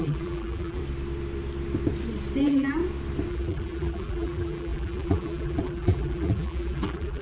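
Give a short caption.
Steady hum of an electric fan, with scattered clicks and knocks of scissors and fabric being handled on a wooden table.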